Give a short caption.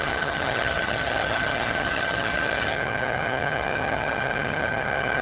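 Diesel locomotives, including a CP Rail MLW M630 and Soo Line units, running with a steady high-pitched whine over a constant engine rumble.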